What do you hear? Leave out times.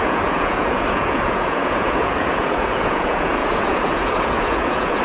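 River water rushing steadily over rocks and rapids.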